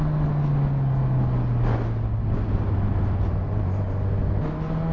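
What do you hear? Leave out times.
Honda CB1000R inline-four engine heard from the rider's seat. The engine note drops as the throttle is eased.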